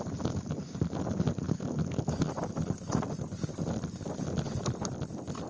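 2012 Trek X-Caliber mountain bike rattling and jolting over a dirt singletrack, heard through a handlebar-mounted phone in a waterproof case: a steady jumble of knocks and bumps with wind rushing over the microphone.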